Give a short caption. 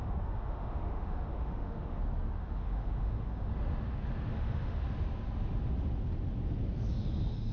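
Car driving at highway speed: steady tyre and wind noise.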